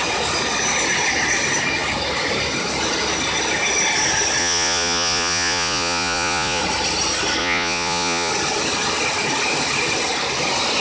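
Mobile band sawmill cutting lengthwise through an acacia log to make boards: loud, steady running of the blade and machinery with a high whine in it.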